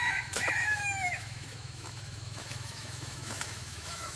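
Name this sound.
rooster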